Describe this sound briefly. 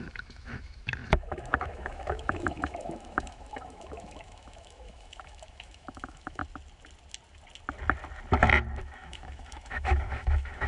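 Water noise heard through an underwater camera housing.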